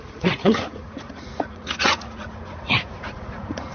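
A dog making a few short vocal sounds, about two seconds in and again about a second later, with a person laughing early on.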